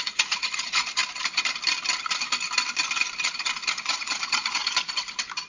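Wire whisk beating an egg in a glass bowl: a rapid run of light clinks, several strokes a second, as the wires hit the glass. It cuts off just before the end.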